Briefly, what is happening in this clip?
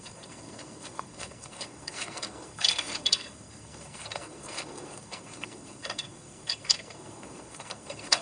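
Lug nuts being spun onto wheel studs by hand.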